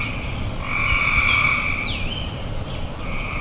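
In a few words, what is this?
frog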